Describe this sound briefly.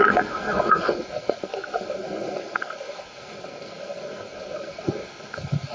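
Water sloshing and gurgling around a spearfisher swimming and diving.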